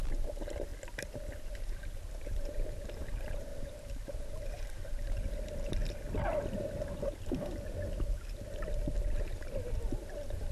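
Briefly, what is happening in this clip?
Muffled underwater sound picked up by a GoPro camera in its waterproof housing: a constant low rumble of water moving against the camera, with a steady drone, scattered clicks and brief gurgling swells as the snorkelers and bubbles move around it.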